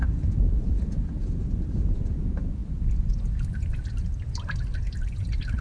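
Warm engine oil pouring out of the 6.0-litre Vortec V8's oil pan through the open drain hole, the stream pattering and splattering as it lands, busier from about two and a half seconds in, over a steady low rumble.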